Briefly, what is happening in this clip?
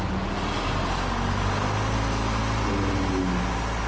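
Highway HHF truck-mounted pressure digger running: a steady engine drone with hydraulic whine.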